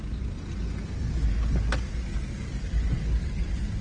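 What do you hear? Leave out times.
Suzuki Jimny driving slowly over a rough, muddy dirt track, heard from inside the cabin. A steady low engine and drivetrain rumble rises and falls, with scattered knocks and rattles as the body bumps over ruts.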